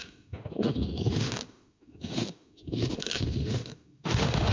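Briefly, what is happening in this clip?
Raw rice grains spooned onto and stirred around the silicone ear of a binaural microphone, heard right at the ear as crunchy grain rustling in a run of short bursts with brief silences between.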